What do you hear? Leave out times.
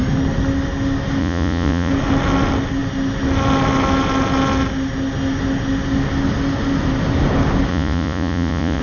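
Wind rushing over a model plane's onboard camera.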